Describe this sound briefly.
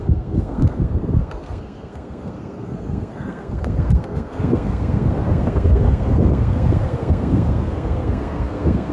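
Wind buffeting the phone's microphone in gusts over the rushing water of tidal river rapids running high.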